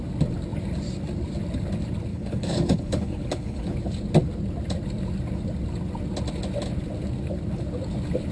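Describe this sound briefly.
Small open fishing boat on the water: a steady low wash of wind and water around the hull, with scattered light knocks and clicks.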